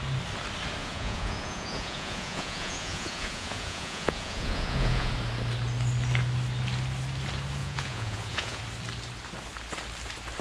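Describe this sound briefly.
Outdoor ambience on a wet gravel path: footsteps with light rain and scattered faint ticks.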